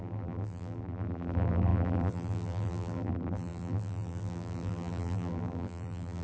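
Air-fed paint spray gun hissing as it sprays clear coat onto a car body panel. The hiss is loudest about two seconds in and dips briefly a few times, over a steady low hum.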